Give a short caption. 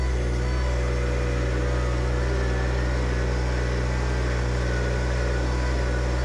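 John Deere 1025R compact tractor's three-cylinder diesel engine running at a steady speed as the tractor drives along.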